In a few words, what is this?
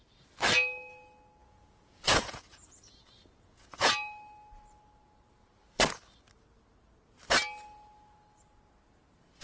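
shovel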